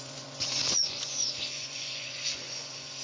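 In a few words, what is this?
debris pile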